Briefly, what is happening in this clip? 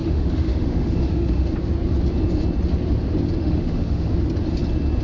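Cabin noise of a Boeing 787-9 landing and rolling out on the runway: a loud, steady rumble of engines, airflow and wheels.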